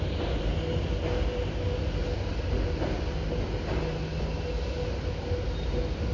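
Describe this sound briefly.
Buenos Aires Subte Line E train running, a steady low rumble with a constant hum.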